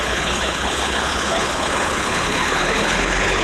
Berlin: Vermessungspunkt Maybachufer / Bürknerstraße - Klangvermessung Kreuzkölln ::: 07.07.2012 ::: 01:07